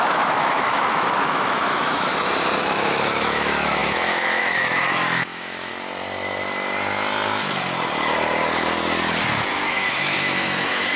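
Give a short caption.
Suzuki Grasstracker Big Boy's single-cylinder engine heard from the roadside as the motorcycle rides toward and past.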